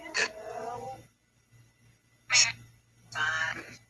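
Ghost box (spirit box) scanning radio, putting out short chopped fragments of voice-like sound: a wavering one about a second long at the start, then two shorter bursts in the second half.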